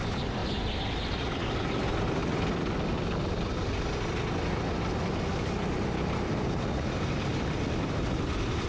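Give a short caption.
Gasoline go-kart engine heard onboard while lapping, its pitch rising and falling as the kart speeds up and slows for corners.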